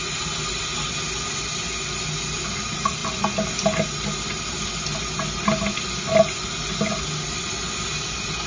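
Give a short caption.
Kitchen tap running into a stainless steel sink as fresh herb sprigs are rinsed under the stream by hand.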